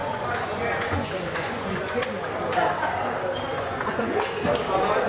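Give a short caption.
Table tennis balls being hit with bats and bouncing on tables, a steady run of irregular light clicks from several tables at once, over a background of voices.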